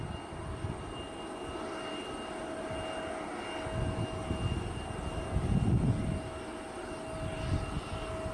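Boeing 737-800's jet engines running at low thrust as it rolls along the runway, with a steady whine. Gusts of wind buffet the microphone with low rumbles, strongest at the start, about five and a half seconds in, and at the end.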